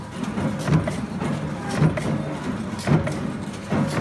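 Hinge stamping press running, its die punching cabinet hinge parts from steel strip: a steady machine noise with a sharp stroke about once a second, four in all.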